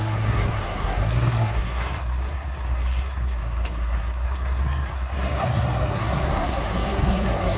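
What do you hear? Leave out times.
Fuso dump truck's diesel engine running, its revs rising and falling as the hydraulic hoist raises the loaded tipper bed to dump soil.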